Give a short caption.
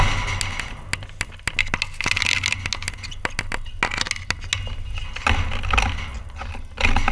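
Budgerigars at close range, their beaks and claws making a steady run of clicks, taps and scrapes against the camera and the cage wire.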